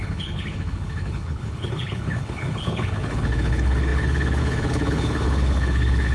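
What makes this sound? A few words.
boat engine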